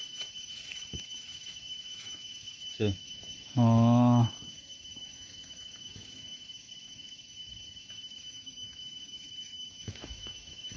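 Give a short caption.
A steady high-pitched whine at two pitches runs throughout. Three short voice sounds break it.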